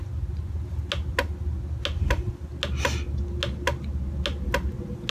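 About a dozen sharp clicks, unevenly spaced and often in pairs, as the down arrow is clicked again and again on a laptop to step a value down.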